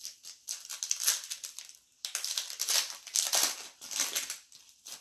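Crinkling of a trading-card pack's wrapper as it is opened and handled, in two long rustling stretches.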